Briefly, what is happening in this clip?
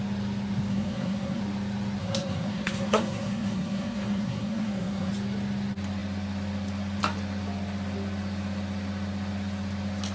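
Steady low machine hum, like a fan or air conditioner running in a small room, with a few brief light ticks and taps from handling the helmet and peeling masking.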